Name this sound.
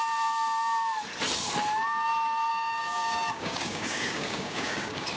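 steam locomotive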